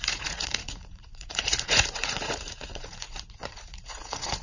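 Clear plastic comic-book bags crinkling and rustling as a bagged comic is picked up and slid over others, in uneven bursts with a short knock about two seconds in.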